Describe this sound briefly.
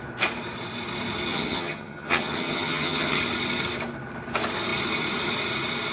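Bench drill press (Schulz FSB 16 P) running and drilling a hole through a metal workpiece, a steady motor hum with the bit cutting.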